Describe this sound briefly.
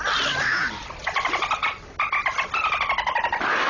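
Dolphin vocalising.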